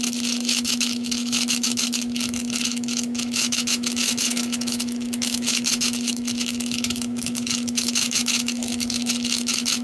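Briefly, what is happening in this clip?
Plastic balls of a Hungarian Rings puzzle clicking and rattling in quick, continuous succession as the two interlocking rings are turned back and forth.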